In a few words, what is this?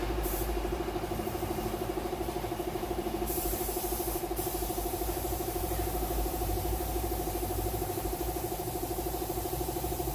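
motor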